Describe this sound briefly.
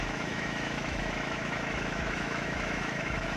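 A motor vehicle's engine running steadily.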